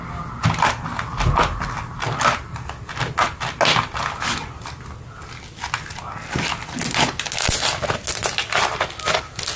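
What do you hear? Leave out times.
Green slime with small beads mixed in, handled and pressed for ASMR, giving irregular sharp pops, clicks and crackles.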